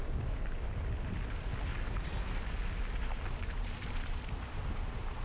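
Wind buffeting the microphone: a loud, continuous low rumble with a rushing hiss over it.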